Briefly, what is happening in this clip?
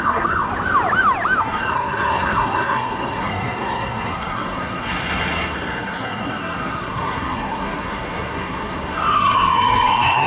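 Emergency vehicle siren cycling through its patterns: a slow falling wail.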